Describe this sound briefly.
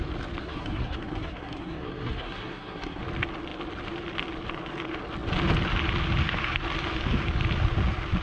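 Bicycle tyres rolling over a gravel road: a steady crackle of small stones under the wheels, with a faint steady hum beneath.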